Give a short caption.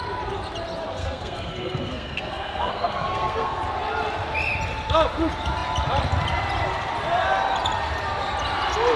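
Indoor sports hall during a dodgeball match.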